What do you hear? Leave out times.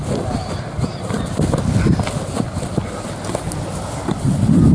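Thuds of rugby players' feet running on grass and balls being handled, with a few sharp knocks and distant voices.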